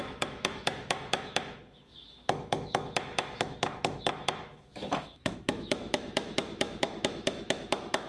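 Small hammer driving track nails through model railway track into a wooden baseboard: quick light taps, about five or six a second, in three runs with short pauses between them.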